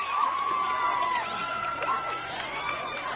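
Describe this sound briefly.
A crowd of young girls shouting and calling out excitedly, many voices overlapping, with several high, drawn-out calls.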